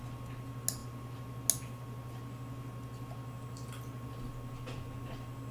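Three light clicks about a second apart in the first two seconds, with a few fainter ticks later, over a steady low electrical hum: the clicks of moves being played on a computer chess board.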